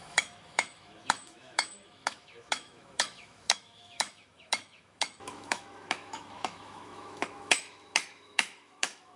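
A flat metal blade striking a charred, fire-roasted whole coconut in a steady run of sharp knocks, about two a second, to crack the shell open.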